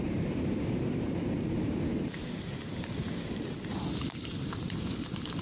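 Low rumble of wind on the microphone, then about two seconds in, bacon rashers sizzling in cast iron frying pans, a steady hiss with scattered sharp pops of spitting fat.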